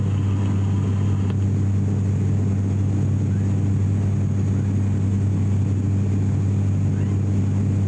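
Cabin noise of an ATR 42-600 turboprop in flight, heard at a window seat beside the propeller: the PW127 engine and six-blade propeller make a loud, steady drone with a strong deep hum and its overtone an octave higher.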